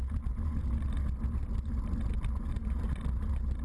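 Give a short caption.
Mountain bike riding fast over a rough, muddy and rocky trail, recorded by a GoPro HD 960 mounted on the rider or bike: a steady heavy low rumble of wind and ground vibration with constant rattling and clatter from the bike over the bumps.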